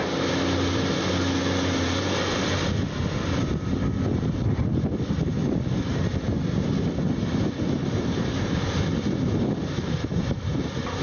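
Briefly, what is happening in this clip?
Hyundai R290LC-9 crawler excavator working a coal pile: its diesel engine runs steadily under load with the hydraulics, and there are a few sharp knocks as the coaling bucket digs into the coal.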